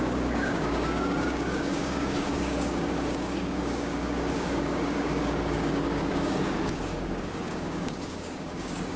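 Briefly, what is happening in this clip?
Dennis Dart SLF single-deck bus heard from inside the passenger saloon, its diesel engine and drivetrain droning as it drives.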